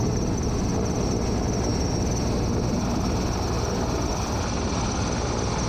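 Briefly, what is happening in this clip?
Sikorsky S-64 Skycrane heavy-lift helicopter hovering close overhead: its rotor and turbines make a loud, steady din with a constant high whine running through it.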